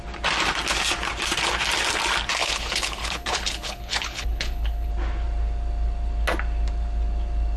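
Baking paper crinkling and rustling as it is handled in a pan, for about four seconds. A steady low hum then sets in, with a couple of sharp ticks.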